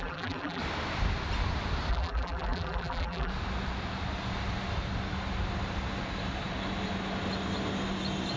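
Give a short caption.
Siemens Combino low-floor electric tram approaching and passing close by on ballasted track: rolling wheel noise over a steady electric hum.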